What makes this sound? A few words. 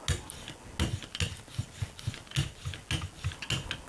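brayer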